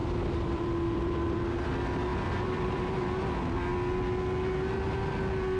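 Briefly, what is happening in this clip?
Race car engine heard from inside the cockpit at speed, running at high revs with its pitch dipping and recovering in turn.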